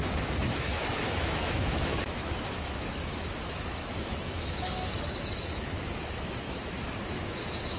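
Wind rumbling and buffeting on the microphone outdoors. Faint, high chirping repeats in a quick rhythm from about two seconds in until near the end.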